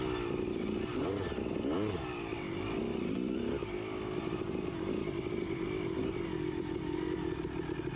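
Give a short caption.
Dirt bike engine running under way on a trail, mostly at a steady pitch.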